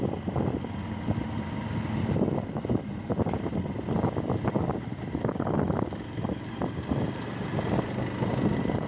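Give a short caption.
Motorcycle running while being ridden along a road, with wind rushing over the microphone.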